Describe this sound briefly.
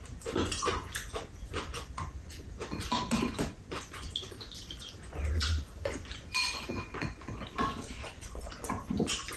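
Spoons and chopsticks clinking and scraping against ceramic bowls and a pan during a meal: scattered light taps, some with a brief ringing tone, at irregular intervals.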